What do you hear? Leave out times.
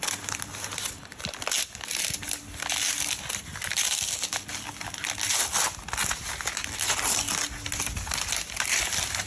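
Paper gift wrapping handled and pulled off a cardboard box by hand.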